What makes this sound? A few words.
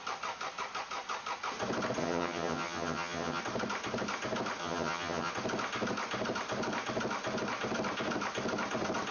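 diesel engine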